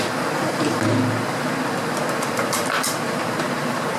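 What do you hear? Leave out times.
Scattered sharp clicks and knocks, about six, as a screwdriver and the parts of a Hatsan air rifle are handled on a hard tabletop and the rifle's action is lifted out of its stock, over a steady background hum.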